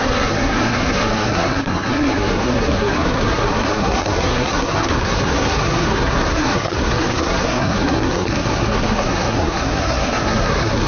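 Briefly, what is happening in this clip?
BMW G310GS's single-cylinder engine running hard at high revs, pulled toward the top end at speed, its steady note creeping up and dipping briefly a few times, under heavy wind rush on the helmet microphone.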